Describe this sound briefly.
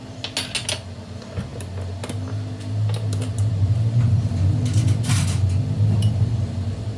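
Chicken broth heating in a wok on a stove.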